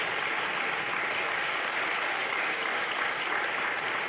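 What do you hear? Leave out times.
A large audience applauding: many people clapping together in a steady round of applause.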